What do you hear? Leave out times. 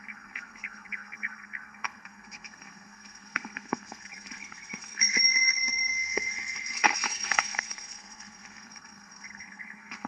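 Birds chirping in quick, repeated calls, with scattered small clicks and knocks.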